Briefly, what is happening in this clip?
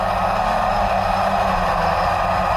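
Blade 350 QX3 quadcopter's four electric motors and propellers whirring steadily, heard from the camera riding on it, the pitch wavering slightly as the motors adjust.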